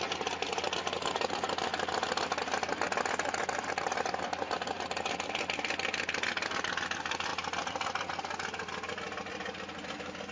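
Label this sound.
car engine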